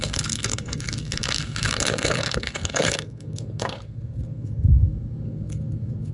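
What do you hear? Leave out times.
Crinkling and tearing of thin plastic wrapping as a stick of yellow modelling clay is pulled out of it: a few sharp clicks.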